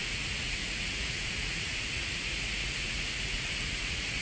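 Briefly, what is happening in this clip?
Steady hiss of television static.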